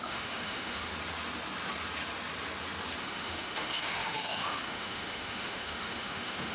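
Steady sizzling hiss from a pot of aloo qeema cooking on a gas stove, with a few brief crackly rustles about four seconds in as bunches of fresh coriander are pulled apart by hand.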